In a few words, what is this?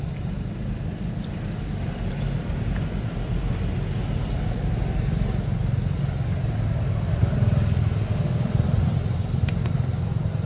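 rumble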